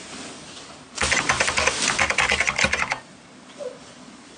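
Bedding rustling and flapping as a bed is made: a quick run of crisp rustles and snaps lasting about two seconds, starting about a second in.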